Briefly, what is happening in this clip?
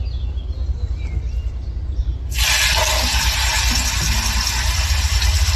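A seasoned pork neck roast laid into hot fat in a cast-iron Dutch oven over charcoal, starting to sear.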